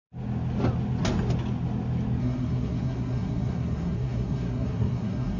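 A steady low mechanical hum, like a motor running, with a few sharp clicks about a second in.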